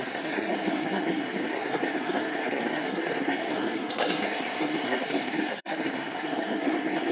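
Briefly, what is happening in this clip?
Steady hum and rush of a parked vehicle's cabin picked up by a dashcam microphone, with two brief faint high chirps.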